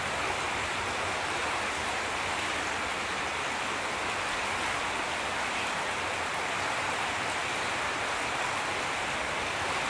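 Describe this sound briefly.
Steady rush of a fast, shallow creek running over rocks.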